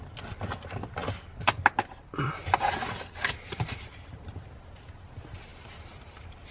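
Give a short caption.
Plastic Maxi-Cosi Mico AP infant car seat base being gripped, pushed and wiggled on a car's back seat, with knocks, clicks and strap rustling as its tightness is checked.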